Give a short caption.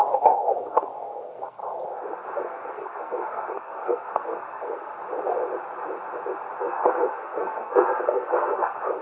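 Fetal heartbeat through the speaker of a Hi-bebe (Bistos) handheld ultrasound fetal Doppler: a fast, rhythmic whooshing pulse at about 157 beats a minute, the heart of a fetus at 10 weeks 6 days.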